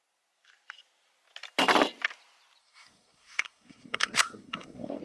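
A single shot from a Ruger PC Carbine about two seconds in, followed by several sharp metallic clicks and handling noise as the magazine is released from the CZ 75 magwell adapter.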